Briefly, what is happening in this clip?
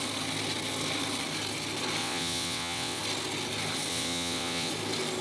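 Belt grinders running with an iron sword blade pressed against the abrasive belt: a steady grinding hiss over the motor's hum.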